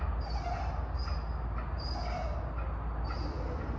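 A bird calling over and over, short high slightly falling notes about once a second, over a steady low rumble.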